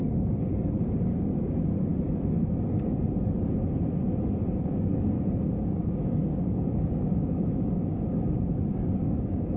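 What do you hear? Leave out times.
Jet airliner cabin noise heard from a window seat while climbing after takeoff: the engines and airflow make a steady low-pitched noise that does not change.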